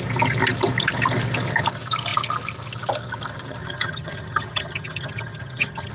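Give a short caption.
Kitchen faucet running a thin stream of water into a small plastic cup, with light spattering and dripping.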